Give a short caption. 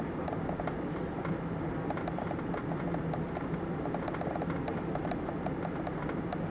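Steady cabin noise of an airliner in flight: a dense rushing noise with a low, even hum under it, and small irregular clicks and ticks scattered through it.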